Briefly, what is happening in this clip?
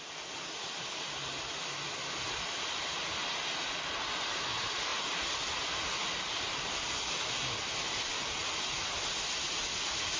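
A large heap of sparklers burning all at once.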